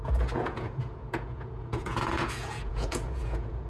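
Paper pages of a large, thick book being handled and turned: several short rustles, with the loudest page flip about two seconds in.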